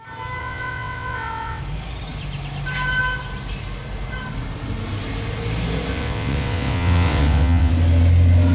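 Street traffic with an emergency vehicle's two-tone siren alternating between two pitches in snatches during the first half. A large vehicle's engine rumble builds and is loudest near the end as it passes close.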